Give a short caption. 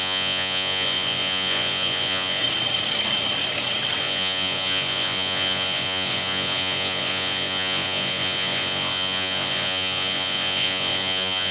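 Shower running.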